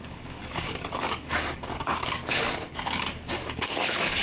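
Large scissors cutting through a sheet of stiff brown kraft paper, a run of irregular crisp snips along a straight line, the sharpest of them near the end.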